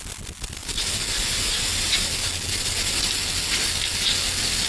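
Steady background hiss of the recording with a faint low hum; a few faint ticks about two and four seconds in.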